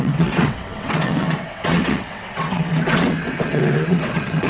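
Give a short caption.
Small electric motor of a battery-powered toy train running with a steady whir, with several sharp plastic clicks and clatters.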